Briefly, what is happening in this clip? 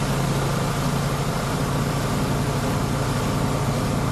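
Multi-purpose chopper-shredder machine running steadily under load.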